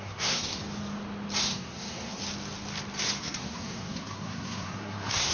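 A long-handled hand tool swishing through grass and undergrowth in several sharp strokes, one every second or two.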